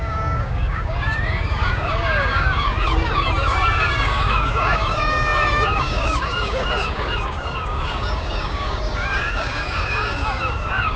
Le Touquet-Paris-Plage, France - Le Touquet - Plage
Le Touquet
Ambiance de plage un dimanche d'hiver ensoleillé
France métropolitaine, France, 17 February 2019